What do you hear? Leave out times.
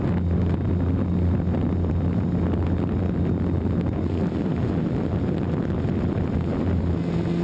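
DJI Phantom 2 quadcopter's motors and propellers whirring loud and steady, picked up by the camera on the drone itself, with wind rushing over the microphone.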